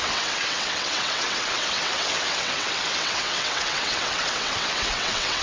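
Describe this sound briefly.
Steady rain falling, an even hiss of many drops with now and then a slightly louder drop.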